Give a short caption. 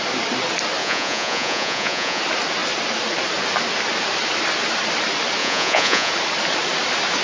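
Steady outdoor background hiss in forest. A few faint clicks and, now and then, a faint short squeak sound over it.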